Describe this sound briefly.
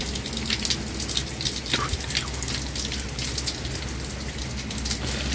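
Water dripping and scattered raindrops tapping as a violent downpour tails off.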